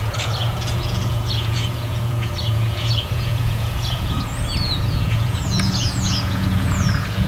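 Steady low hum of a distant hay bale grinder driven through its PTO by a John Deere tractor, the noise heard from a distance. Small birds chirp briefly over it, more often in the second half.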